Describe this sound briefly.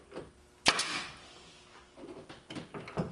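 Pneumatic nail gun firing fasteners through thin wrap paneling into the trailer's wooden frame.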